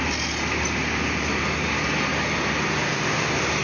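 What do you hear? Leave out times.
Steady low diesel drone of the train's engine and power-van generator running while it stands at the platform.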